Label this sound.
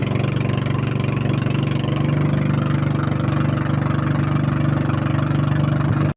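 boat engine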